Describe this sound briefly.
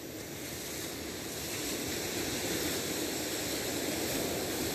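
Ocean surf breaking on the shore: a steady rush that slowly swells and eases.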